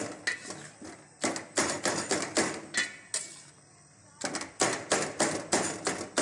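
A spatula's blade chopping cooked chicken and knocking on a stainless-steel pan, sharp knocks about three a second, pausing for about a second near the middle before carrying on.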